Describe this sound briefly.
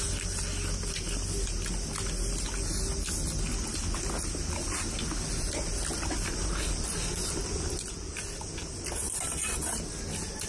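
People eating by hand from steel plates: fingers mixing and scraping rice against the metal, with chewing and small mouth clicks.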